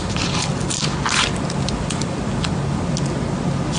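Foam adhesive dimensionals being peeled off their backing sheet: a few faint, short crackles and ticks scattered through, the loudest about a second in.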